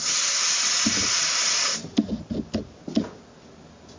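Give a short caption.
Airbrush hissing in seven bursts of compressed air as its trigger is pressed and released.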